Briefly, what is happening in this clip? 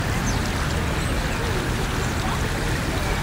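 Steady outdoor background noise with a low rumble and faint, indistinct distant voices.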